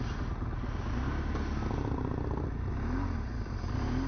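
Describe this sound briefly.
BMW R1200GS boxer-twin engine running steadily as the motorcycle rides slowly along a street, heard from the handlebars.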